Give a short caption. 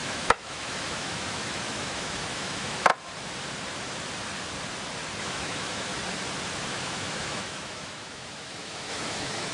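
Steady rushing of a waterfall, with a few short sharp clicks.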